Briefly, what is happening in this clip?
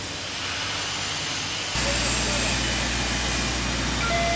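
Car assembly plant floor noise: a steady wash of machinery noise that changes abruptly at each shot change.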